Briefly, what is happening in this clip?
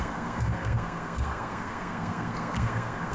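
Computer keyboard keys pressed one at a time.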